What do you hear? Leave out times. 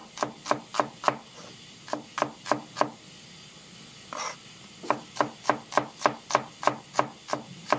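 Kitchen knife chopping a red onion on a plastic cutting board.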